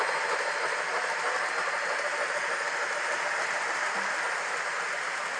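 MTH O-gauge model steam locomotive and freight cars running along the track: a steady rolling rumble and rattle of wheels on rail.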